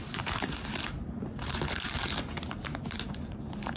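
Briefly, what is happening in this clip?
Crinkling and tearing of plastic candy packaging being handled, cut open with scissors and peeled apart, in a run of short rustles with a few louder bursts.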